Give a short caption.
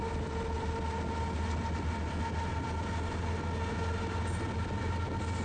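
Several diesel-electric locomotives of a freight train passing close by at speed, their engines and wheels on the rail making a continuous rumble and clatter.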